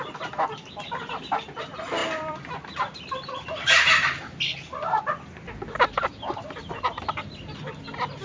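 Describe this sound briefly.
A flock of free-range village chickens clucking and calling.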